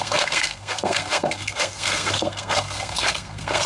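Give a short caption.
Crushed ice poured from a metal bowl into a large aluminium basin, crunching and clattering in irregular bursts against the metal.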